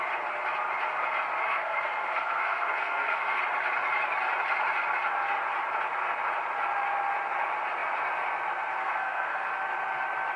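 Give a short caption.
LokSound sound decoder in an HO scale ScaleTrains GE C39-8 model locomotive playing its diesel engine sound at idle through the model's small speaker, thin and midrange-heavy with little low end.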